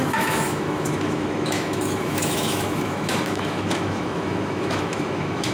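Kitchen clatter: a few sharp clinks and knocks of dishes and utensils over a steady background hum. The loudest knocks come about a third of a second in and just after three seconds.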